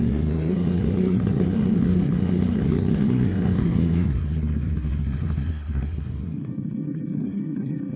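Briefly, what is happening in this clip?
ATV engine running.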